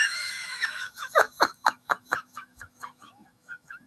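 A woman laughing: one long, breathy laugh, then short quick pulses of laughter, about four a second, that die away after about two and a half seconds.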